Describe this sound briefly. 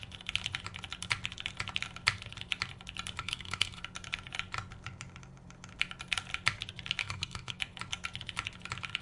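Continuous typing on a JJW Derivative R1 custom mechanical keyboard.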